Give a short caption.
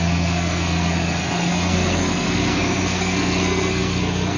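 Diesel engines of heavy trucks and other vehicles running in slow, queued traffic, a steady low drone that grows louder as vehicles move up close past the microphone.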